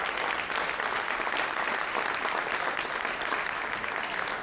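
Audience applauding steadily, a dense patter of many hands with individual sharp claps standing out.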